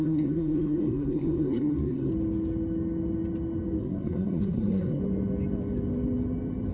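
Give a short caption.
Jet engine hum heard inside the cabin of a Boeing 737-8 MAX on the ground: a steady drone of several held tones over a rushing noise.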